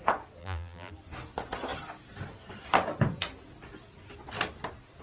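Metal baking trays clanking and scraping against a brick oven's metal racks as they are slid in and out with a long-handled metal hook: a run of sharp knocks and scrapes, loudest about three seconds in.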